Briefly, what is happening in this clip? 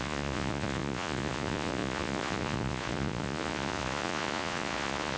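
Glacial meltwater river rushing over rocks and gravel in a steady, loud wash of water.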